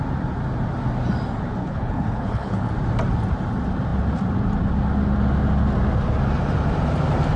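Car interior noise while driving: a steady low engine and road hum.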